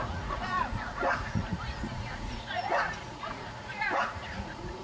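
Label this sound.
dog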